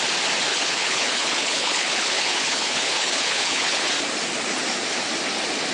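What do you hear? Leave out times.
Shallow river rushing and splashing over rocks and stones, a steady rush of water.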